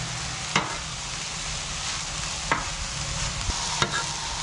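Shredded cabbage sizzling in hamburger grease on a Blackstone steel griddle while it is tossed with metal spatulas. Three sharp clicks of the spatulas against the griddle top cut through the steady sizzle.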